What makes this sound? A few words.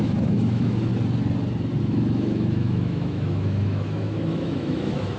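vehicle engine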